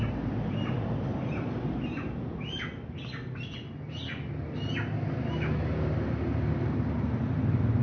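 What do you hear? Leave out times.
Live chickens squawking.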